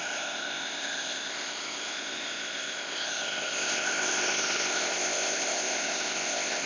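DeWalt XRP 18-volt cordless drill running at full speed, spinning a winch drum that reels in a glider's launch line: a steady motor whine that grows louder about three and a half seconds in and cuts off abruptly near the end.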